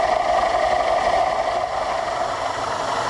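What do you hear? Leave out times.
Milling machine running.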